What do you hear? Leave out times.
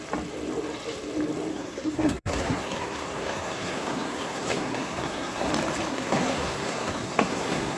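Oyster-sauce gravy sizzling and bubbling in a nonstick pan, with many small crackles.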